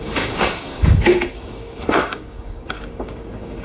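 Handling noise as a paper manual is picked up and opened over the battery case: a dull thump a little over half a second in, then a couple of sharp clicks and small rustles, over a faint steady hum.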